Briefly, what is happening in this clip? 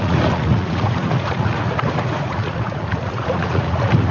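Wind rushing over the microphone, with the wash of small waves on the shore underneath; steady and fluctuating.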